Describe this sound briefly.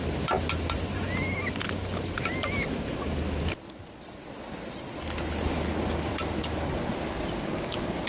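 Baby monkeys scuffling at a wicker basket in grass: scattered sharp clicks and rustles.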